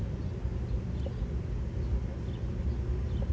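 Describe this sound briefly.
Diesel freight locomotives approaching, their engines a low rumble that grows slightly louder.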